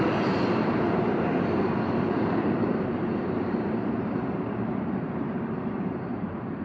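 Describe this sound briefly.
New York City subway L train pulling out of the station, with a motor whine rising in pitch as it gathers speed over the running rumble of its wheels. The sound fades steadily as the train recedes into the tunnel.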